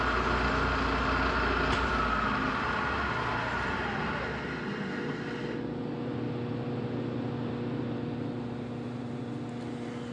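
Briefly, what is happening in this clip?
Milling machine spindle running a boring head through a finishing cut in a worn tractor front-axle bore, a steady machine noise with a few steady tones.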